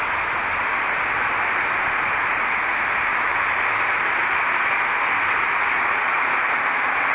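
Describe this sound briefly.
Loud, steady rushing hiss with no distinct events, strongest in the upper middle of the range.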